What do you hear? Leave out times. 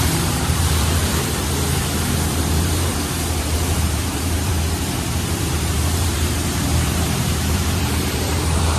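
D&S 5000 touchless car wash spraying high-pressure water over a pickup truck: a steady hiss of spray with a low hum underneath that swells and eases.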